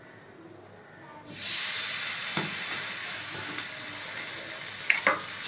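A ladleful of patishapta batter hits hot ghee in a kadai about a second in and starts sizzling at once, a steady frying hiss that eases only a little, with a couple of faint clicks.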